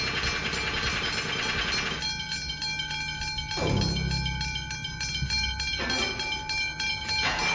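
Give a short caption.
Train horn sounding over the clatter of a train's wheels on the rails, with a low rumble; it cuts in suddenly and loud.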